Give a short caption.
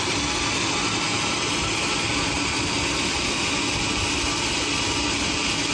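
Vertical band sawmill cutting lengthwise through a teak log: the blade and the mill's machinery make a steady loud hiss and whine.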